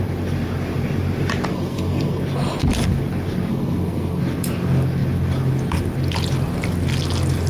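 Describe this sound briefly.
Metal spoon and fork clinking and scraping against glass bowls as sambal is spooned into a large bowl of noodles and the noodles are mixed.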